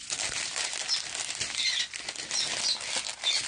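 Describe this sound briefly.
Small plastic bags of diamond-painting drills crinkling and rustling as they are handled.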